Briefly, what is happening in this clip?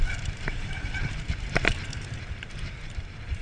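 Mountain bike riding fast down a dry dirt and gravel trail: a continuous low rumble of tyres on the surface, with frequent sharp clicks and rattles from the bike over bumps and stones.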